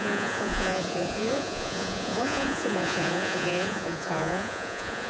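Handheld hair dryer blowing steadily and loud, held close to damp locs set on flexi rods and perm rods to dry them; a woman's voice talks over it at intervals.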